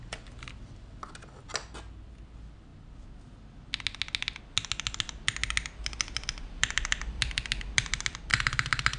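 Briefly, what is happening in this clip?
Typing on a SINGAKBD Koalakorn mechanical keyboard with lubed Gateron Raw linear switches, an aluminium plate and GMK keycaps.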